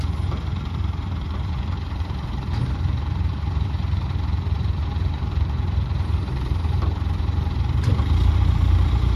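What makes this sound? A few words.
truck engine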